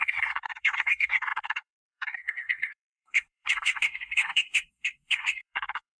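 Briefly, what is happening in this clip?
Yellow-vented bulbul (trucukan) chattering calls: fast runs of harsh notes.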